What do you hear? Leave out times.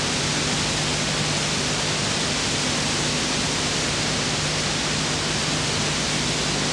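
Steady, unbroken hiss with a low hum underneath: noise from the recording and transfer chain, with no sound of the action itself.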